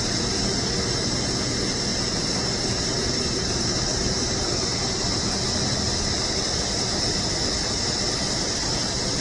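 Steady, even background noise of a large exhibition hall, heard through an action camera, with a strong hiss that drops away abruptly at the very end.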